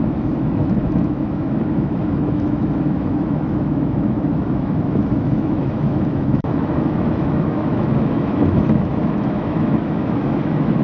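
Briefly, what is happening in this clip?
Steady road noise of a car driving on a wet highway, heard from inside the cabin: a constant hum of tyres and engine.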